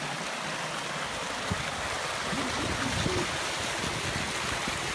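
Fast water rushing down a narrow concrete channel, a steady rush with a couple of brief low thumps near the middle.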